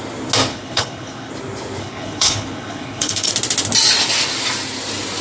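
Ceramic dishes being handled: a few sharp clinks, then a quick rattling run of about ten clicks and a short scrape.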